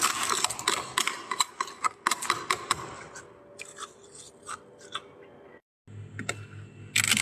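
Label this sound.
frost scraping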